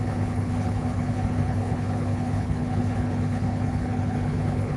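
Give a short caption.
Indesit IDC8T3B tumble dryer running: a steady, even hum from the drum motor and fan.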